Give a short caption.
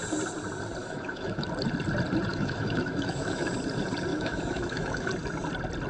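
Scuba diver breathing through a regulator underwater.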